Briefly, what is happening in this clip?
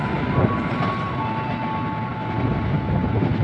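Passenger train running past a station platform at speed: a continuous rumble and clatter of steel wheels on the rails, with a few faint steady tones over it.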